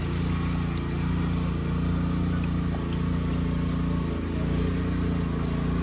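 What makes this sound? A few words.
motor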